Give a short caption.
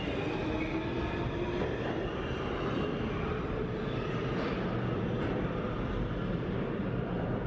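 Alstom R160A subway train pulling out of the station and accelerating away. A whine from its traction motors rises in pitch over the steady rumble of wheels on rail.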